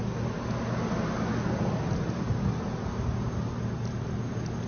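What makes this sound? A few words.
ambient noise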